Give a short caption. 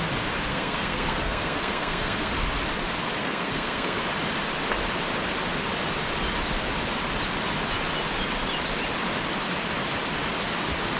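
River water flowing, a steady even rush with no let-up.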